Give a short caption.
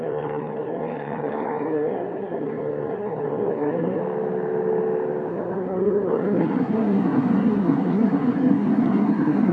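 Cessna 172S Skyhawk SP's four-cylinder piston engine and propeller climbing out past the camera.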